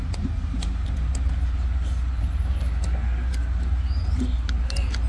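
Eating sounds: hands squishing curried rice and goat meat on a steel plate, with chewing and scattered short clicks and smacks, over a steady low rumble.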